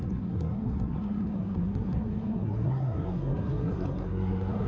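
Dodge Scat Pack's 6.4-litre HEMI V8 running at a steady drone under low road rumble while the car is being driven. About three seconds in, the engine note steps down in pitch.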